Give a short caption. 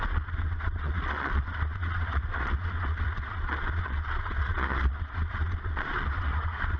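Cross-country ski gliding in a set classic track: a steady, loud hiss of snow under the ski with a heavy low rumble of wind and vibration on the microphone.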